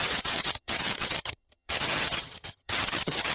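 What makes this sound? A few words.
static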